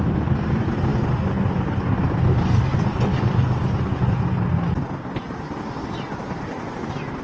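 Road traffic: a steady rumble of passing vehicles, with a low engine hum that fades away about four and a half seconds in.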